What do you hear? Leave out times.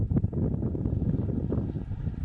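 Wind buffeting a camcorder microphone: a steady low rumble with irregular gusts.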